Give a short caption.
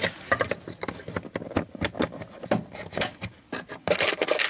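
Rubbing, scraping and quick plastic clicks as a small plastic box of spare blade fuses is picked up and handled, many short clicks in a row.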